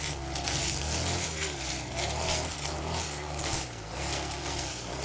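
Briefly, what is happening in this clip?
Backpack brush cutter engine running throughout as grass is cut, its revs wavering up and down, with the rough snoring sound ('ngorok') whose cause the owner is asking about.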